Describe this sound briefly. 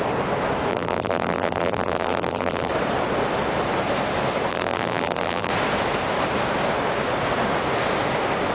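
Steady rushing road noise of a vehicle driving through a road tunnel: tyre and engine noise with no breaks.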